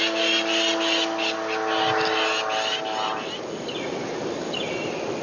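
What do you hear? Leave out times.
Insects calling in the woods.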